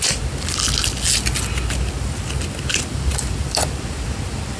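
Glossy slime squeezed and kneaded between the hands, trapped air giving off sharp little pops and clicks: a strong one about a quarter second in, a quick cluster around a second in, and a few single pops between about three and four seconds.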